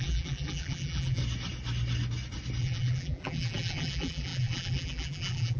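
Wax crayon rubbing over drawing paper in small round colouring strokes, a steady scratchy rub that swells and fades about once a second.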